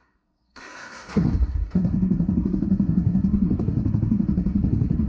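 Honda XR650L single-cylinder four-stroke, cranked by its electric starter with no choke. It catches about two seconds in and settles into a steady, even idle with a deep thump through a Big Gun EVO R slip-on muffler that has its spark arrestor removed.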